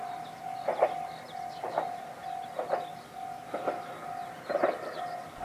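Japanese level-crossing warning bell ringing at a steady beat of about one strike a second over a constant tone. This is the alarm that a train is approaching the crossing.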